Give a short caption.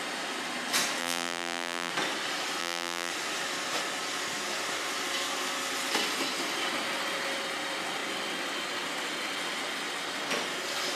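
iRobot Roomba 650 robot vacuum running steadily, its motor and brushes making a constant noise. A few short knocks break in.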